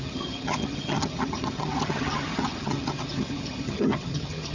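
Scattered light clicks and taps over a faint steady hum, with one louder thump about four seconds in.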